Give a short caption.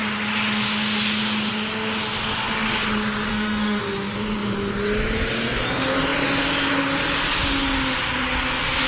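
Self-propelled forage harvester chopping grass: a steady heavy engine drone over the whirr of the cutterhead and blower.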